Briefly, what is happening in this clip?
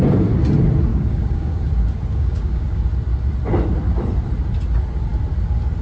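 Steady low rumble of the Saphir Odoriko, a JR East E261 series electric express train, running at speed, heard from inside the passenger cabin.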